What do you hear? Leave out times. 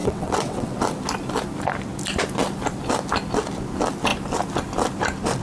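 Close-miked chewing of spicy cold noodles with whelk, young radish kimchi and cucumber.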